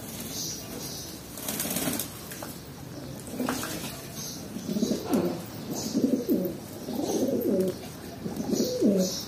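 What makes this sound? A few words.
pigeon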